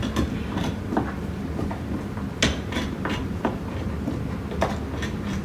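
Ceiling fan running: a steady low whir with irregular sharp clicks and ticks scattered through it.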